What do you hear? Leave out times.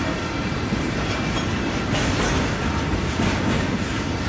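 Steel wheels of a long string of loaded flatcars rolling past close by.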